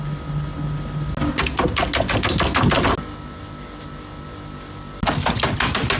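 A hand rapidly tapping and slapping the taut skin of a large water-filled inflatable, in two bursts of quick slaps: one of about a second and a half starting about a second in, and a shorter one around five seconds in. A steady low hum runs underneath.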